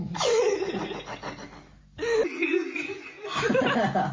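Laughter in two stretches, with a short break about two seconds in.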